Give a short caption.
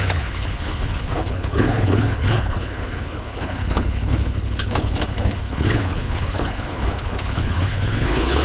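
Yamaha Ténéré 700's 689 cc parallel-twin engine pulling the bike over a dirt trail, its revs rising and falling as the rider works the throttle, with scattered clicks of stones under the tyres.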